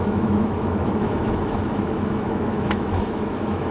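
Steady low road and tyre rumble inside the cabin of a Tesla Model S electric car driving at about 40 km/h, with a faint steady hum and no engine sound. A single small click about three seconds in.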